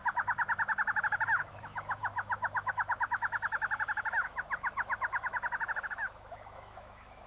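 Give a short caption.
Wild animal ambience: a soft background of chirps and calls, and a rapid, buzzy pulsed trill.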